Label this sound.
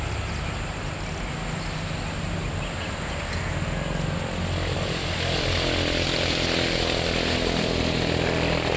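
aircraft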